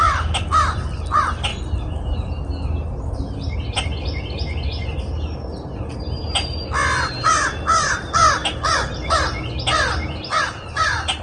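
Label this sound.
crow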